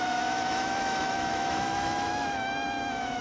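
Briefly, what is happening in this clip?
FPV freestyle quadcopter's electric motors and propellers whining steadily in flight, the pitch wavering slightly with the throttle.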